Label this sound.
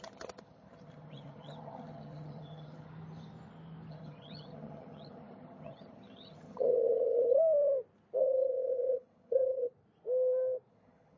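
dove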